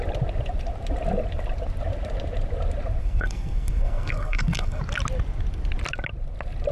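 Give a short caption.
Muffled underwater sloshing and gurgling of seawater, picked up by a camera held underwater while snorkelling.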